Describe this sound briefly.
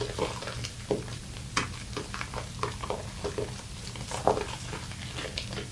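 Hands lathering a bar of soap into thick foam: faint, irregular wet squishing and crackling of the lather as it is squeezed and rubbed.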